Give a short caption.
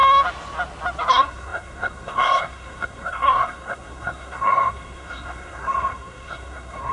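Canada geese honking in flight.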